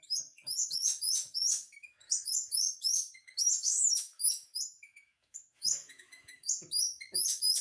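Small monkey giving rapid, very high-pitched chirping calls, about four a second, with a brief lull about four and a half seconds in. These are scolding warning calls from a monkey protesting its bath.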